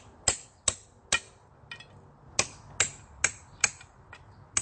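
Hammer blows on the head of a bolt set in the end of a box hockey stick's shaft, driving the broken plastic blade stub up inside the shaft: about eleven sharp strikes, roughly two a second, a few lighter, with a short pause near the middle.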